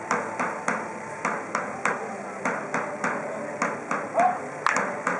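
Drum beaten in a steady rhythm of sharp strokes, about three a second, accompanying a staged staff fight. A short vocal cry comes about four seconds in.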